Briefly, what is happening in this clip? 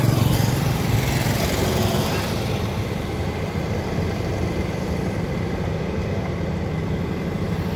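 Road traffic: cars, a van and motorcycles passing one after another, about five swells as they go by, over the steady low drone of a heavy diesel tipper truck's engine as it manoeuvres.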